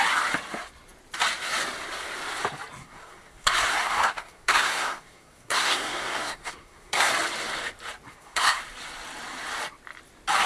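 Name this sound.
trowel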